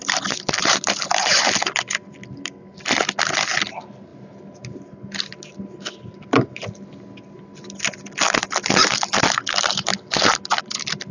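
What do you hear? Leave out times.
Trading card packs being opened by hand.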